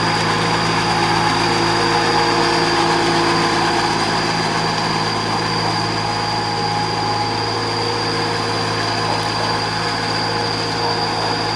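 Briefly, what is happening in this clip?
Small tractor's diesel engine running steadily as it works a flooded rice paddy on steel cage wheels, with a thin, steady high tone over it.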